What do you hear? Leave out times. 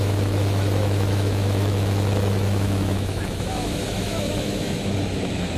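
Propeller jump plane's engine drone heard from inside the cabin, a steady low hum.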